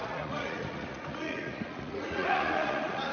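Voices calling out in a large sports hall, with a few dull thuds.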